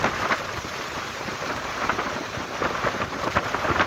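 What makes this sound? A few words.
sea surf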